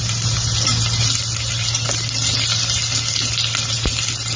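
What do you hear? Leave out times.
Chopped onion sizzling in hot oil in a small stainless steel saucepan.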